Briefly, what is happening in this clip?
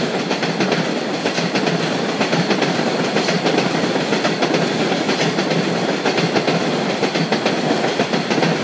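Freight train of tank wagons hauled by a JNR Class EF65 electric locomotive rolling past, its wheels clicking regularly over the rail joints.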